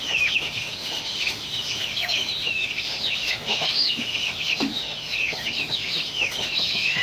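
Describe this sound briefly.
A flock of young guineafowl (keets) chirping and peeping continuously, many high calls overlapping.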